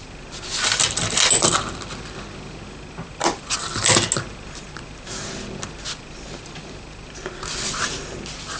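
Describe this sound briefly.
A layered paper card being handled and turned around on a craft mat.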